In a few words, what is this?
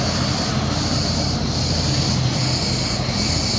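cicada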